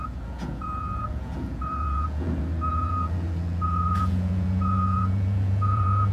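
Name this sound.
reversing alarm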